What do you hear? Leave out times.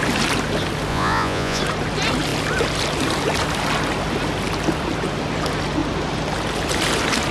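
Lakeside ambience: a steady wash of water lapping against the shore, with faint voices of people in the distance.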